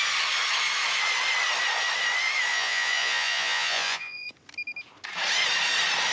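Power ice auger boring a hole through pond ice, a loud steady whine that sags slightly in pitch as it bites. It stops about four seconds in, then starts again about a second later.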